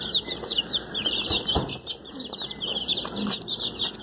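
A brood of young Öland dwarf chickens peeping constantly, many short high-pitched chirps that fall in pitch and overlap. There are a couple of sharp knocks near the middle.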